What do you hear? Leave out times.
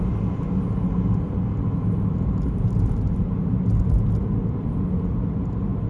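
Steady low rumble of road and engine noise from a moving car, heard from inside the cabin.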